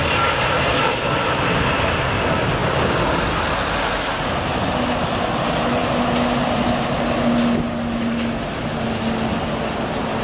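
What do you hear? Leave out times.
Jet engines of a Boeing 787-9 (Rolls-Royce Trent 1000 turbofans) climbing out after takeoff: a steady, loud roar.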